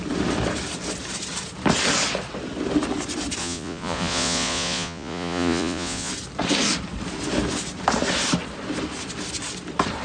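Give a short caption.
Hands pressing and sweeping through loose powdered gym chalk in a plastic bucket.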